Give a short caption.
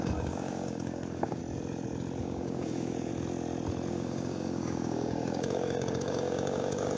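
Chainsaw cutting through firewood logs, running at high revs.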